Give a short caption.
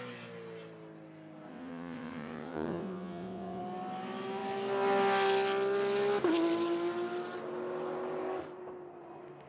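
Porsche 991.2 GT3 R race cars' naturally aspirated flat-six engines running hard on track and passing several times. Each pass rises and falls in pitch, and gear changes show as sudden steps in the engine note.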